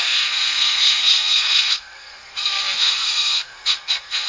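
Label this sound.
rotary tool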